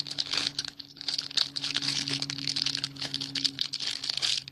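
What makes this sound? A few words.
plastic packaging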